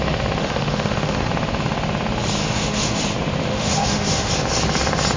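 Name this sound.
rubbing noise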